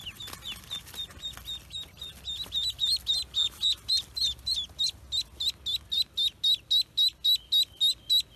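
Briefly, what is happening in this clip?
A duckling peeping.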